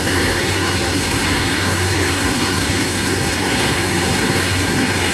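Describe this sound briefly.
Homemade bandsaw sawmill running and ripping lengthwise through a trembesi (rain tree) log: a steady motor hum under the hiss of the band blade in the wood.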